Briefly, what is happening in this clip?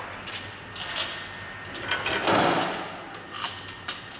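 Metal parts of a wheel balancer's universal flange adapter clinking and clunking as they are handled and fitted onto the balancer shaft, with handling rustle. The knocks come irregularly.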